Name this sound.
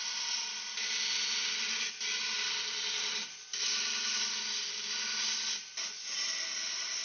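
belt grinder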